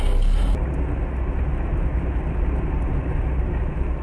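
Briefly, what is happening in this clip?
Steady cabin and road rumble inside a moving car.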